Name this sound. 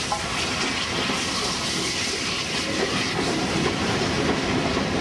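steam locomotive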